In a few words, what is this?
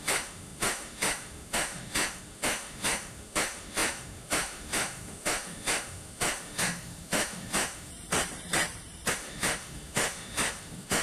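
air pump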